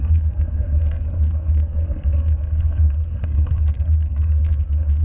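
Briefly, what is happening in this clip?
Mountain bike riding fast on a gravel and snow forest road, heard from a bike-mounted GoPro: a steady, loud low rumble of wind and tyres with many small clicks and rattles from the gravel and the bike.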